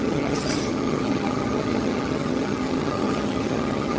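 Steady low mechanical rumble in the background, with a couple of faint light ticks.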